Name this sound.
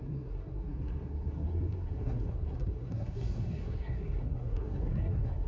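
car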